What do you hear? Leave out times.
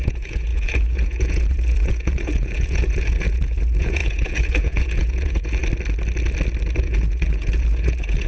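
Heavy wind buffeting and trail rumble from a mountain bike descending a gravel trail, picked up by a bike- or body-mounted GoPro: a steady loud low rumble with tyre and frame rattle.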